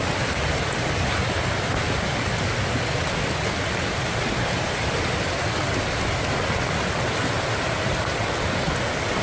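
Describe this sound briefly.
Steady rain falling, with scattered drops tapping on nearby surfaces.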